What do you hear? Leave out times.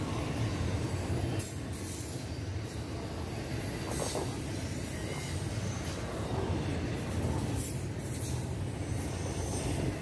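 Double-stack intermodal container train's well cars rolling past: a steady rumble of steel wheels on rail, with high wheel squeals coming and going and a few sharp knocks at rail joints.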